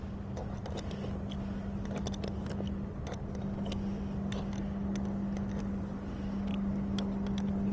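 Small metallic clicks and scrapes as a shackle pin is screwed tight with a metal tool, over a steady engine hum.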